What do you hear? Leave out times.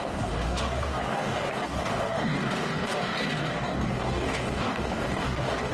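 Diesel engine of a Liebherr 904 wheeled log handler working steadily as its hydraulic grapple swings a bundle of logs and drops them into its bunk, with scattered knocks and clatter of wood on wood and steel.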